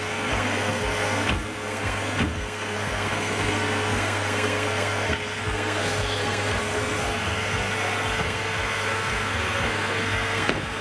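Numatic Henry canister vacuum cleaner running steadily while vacuuming carpet. A constant motor whine sits over the rush of air.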